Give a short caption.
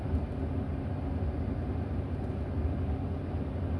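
Car engine idling, heard inside the cabin of the stationary car as a steady low hum.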